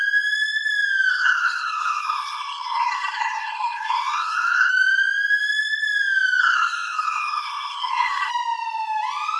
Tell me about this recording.
Another siren signal from a second fire engine. Hosingen, Einsatzzentrum, Sirene, Ein anderes Sirenensignal von einem zweiten Einsatzfahrzeug. Hosingen, centre d'intervention, sirène, Une autre sirène provenant d’un deuxième camion de pompiers.